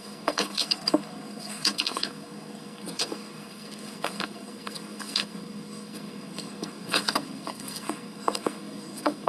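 Scattered light clicks and taps of paper mixing cups being handled by gloved hands while epoxy resin is poured into a silicone mold, the sharpest tap about one and a half seconds in. A faint steady hum runs underneath.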